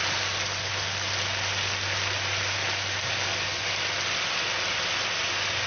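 Sauce-coated tofu cubes sizzling in a nonstick frying pan, a steady crackling hiss like rain, while a slotted spatula turns them over.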